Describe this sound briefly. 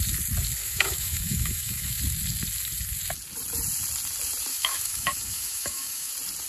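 Lamb chops sizzling in a frying pan, a steady hiss, with scattered sharp knocks of a kitchen knife on a wooden chopping board.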